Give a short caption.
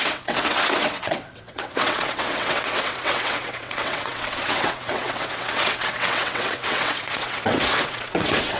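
Kraft packing paper crinkling and rustling as it is tucked around items in a cardboard shipping box.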